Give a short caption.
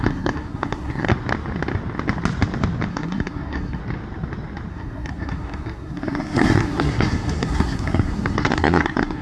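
Aerial fireworks display: shells bursting in many bangs in quick succession.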